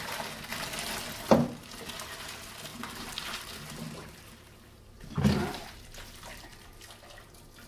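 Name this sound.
draining water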